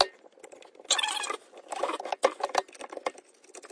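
Light clicks and scratchy rustling of fingers handling the wires and metal end housing of a garbage disposer's electrical box.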